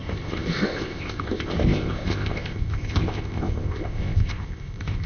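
Water sloshing, with steady low rumble and scattered faint clicks.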